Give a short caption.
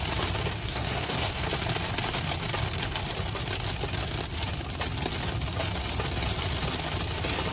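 Heavy rain pelting the windscreen and roof of a car at highway speed, heard from inside the cabin over steady road and engine rumble.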